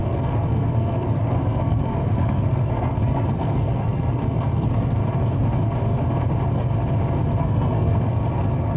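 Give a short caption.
Ship's engine running with a steady low drone.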